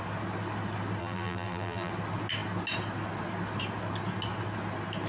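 Tableware clinking: two sharp clinks a little under a second apart about halfway through, then a few fainter clicks, over a low steady hum.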